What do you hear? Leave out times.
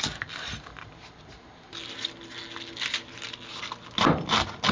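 Global chef's knife cutting cabbage on a cutting board: a few scattered cuts.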